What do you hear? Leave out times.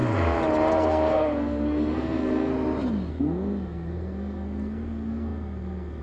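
Turbocharged Yamaha Apex snowmobile engine revving hard on a steep snow climb.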